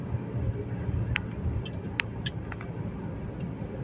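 Steady low road and engine rumble heard inside a moving car's cabin, with a few faint scattered clicks from something small rattling in the car.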